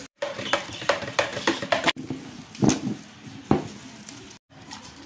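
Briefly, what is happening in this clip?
Utensil clinking and knocking against a plastic pitcher while orange drink is stirred in it, a string of sharp clicks and knocks with some liquid stirring. The sound breaks off abruptly several times.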